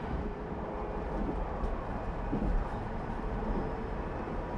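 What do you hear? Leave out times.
Running sound inside a JR Central 373 series electric multiple unit's motor car, KuMoHa 373-13, at speed: wheels on rail and motor hum.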